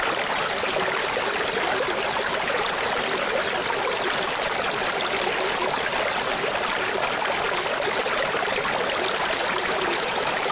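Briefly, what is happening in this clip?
Steady running water like a stream, an even rushing hiss with little low end and no change throughout; the cover sound of a subliminal audio track.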